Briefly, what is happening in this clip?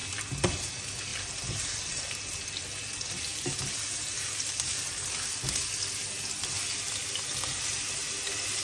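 Minced garlic sizzling steadily in hot oil in a nonstick pan, with an occasional click of the spatula against the pan as it is stirred.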